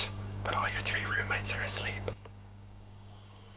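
A man whispering over a steady low hum. Both stop suddenly about two seconds in, leaving quiet room tone.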